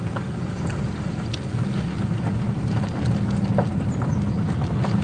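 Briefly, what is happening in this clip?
A car's road and engine noise heard from inside the cabin while driving: a steady low rumble, with scattered faint ticks and rattles.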